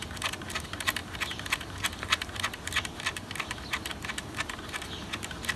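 Small nut being spun on by hand onto a bolt of an electric fan shroud's mounting bracket, making a steady run of light, irregular metal clicks.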